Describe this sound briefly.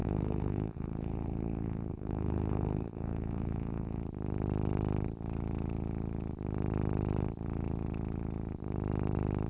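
Domestic cat purring steadily and close up.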